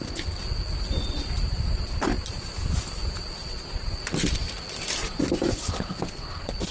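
Handling sounds of unpacking: scattered knocks, taps and rustles as a TV remote control, papers and plastic are moved about on a cardboard box, the sharpest knocks about one and a half seconds in and just past halfway. A faint steady high-pitched tone runs underneath.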